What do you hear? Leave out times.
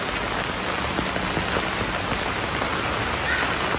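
Steady rainfall hissing on a wet lane, with a few sharper raindrop taps now and then and faint short chirps scattered through it.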